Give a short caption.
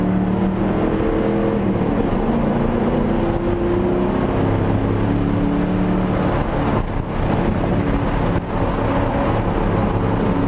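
1999 Ford Mustang GT's 4.6-litre V8 heard from inside the cabin under hard driving on track, its pitch climbing and falling again and again as the car accelerates, shifts and slows for corners.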